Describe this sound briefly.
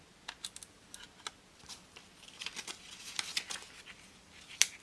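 Small plastic clicks and taps of handling as a 2.5-inch SSD is fitted into a tool-less plastic drive enclosure.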